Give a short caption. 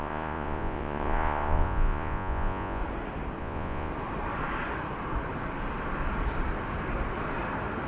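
Delta Air Lines Boeing 777-200ER's twin jet engines running with a steady roar and deep rumble as the airliner rolls along the runway for departure.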